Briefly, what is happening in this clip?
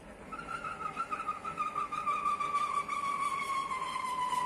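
Rebar threading machine with a die-head chaser cutting a thread on a TMT bar, giving a loud, high-pitched squeal that slides slowly down in pitch.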